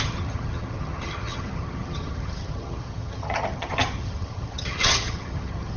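Metal tools being handled by hand at a small milling machine: scattered light clicks and clinks as the drill comes out of the drill chuck and a tool is taken from a wooden tool rack, with a sharper clatter about four and a half seconds in and a single click a second later. A steady low hum sits underneath.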